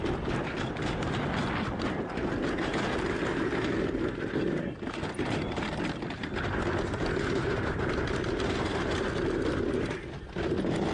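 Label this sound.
toboggan sled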